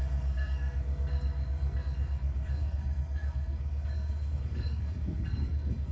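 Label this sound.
locomotive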